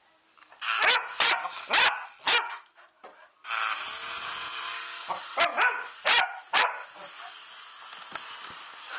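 A small dog barks sharply four times in quick succession, then four more times a few seconds later. A little before halfway, the steady whir of a small electric RC helicopter's rotor starts up and runs under the later barks.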